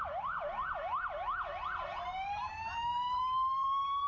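Emergency vehicle siren in fast yelp mode, sweeping up and down nearly three times a second, then switching a little after two seconds in to a slow rising wail.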